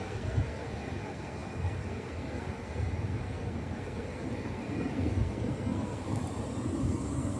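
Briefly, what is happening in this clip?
Distant ocean surf breaking on a sandy, rocky beach.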